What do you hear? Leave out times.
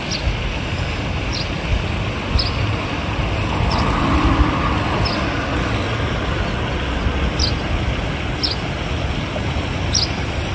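Steady outdoor ambience: a low rumble under a hiss.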